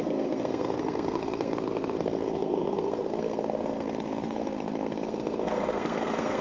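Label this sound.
chainsaw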